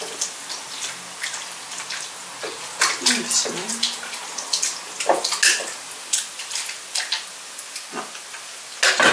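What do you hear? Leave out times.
Wet paper pulp being scraped out of a stainless-steel food-processor bowl with a plastic spatula and dropped into a plastic tub: irregular sharp knocks and scrapes of the spatula against the bowl, with soft wet plops of pulp.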